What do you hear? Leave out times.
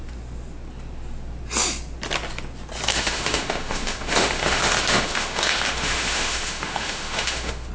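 Close-miked eating of fast food: chewing and handling food, heard as irregular crackling noise and sharp clicks.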